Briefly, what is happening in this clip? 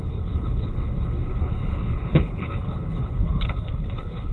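Dash-cam recording of a car on the road: steady low road and engine rumble.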